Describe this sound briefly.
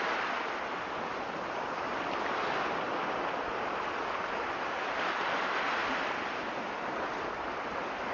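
Sea waves breaking on a shore.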